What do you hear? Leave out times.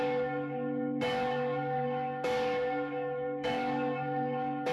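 Large church bell swinging full circle on its own.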